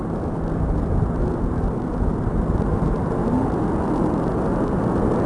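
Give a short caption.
Outdoor traffic noise by a road, with a vehicle running and wind rumbling on the microphone, slowly growing louder.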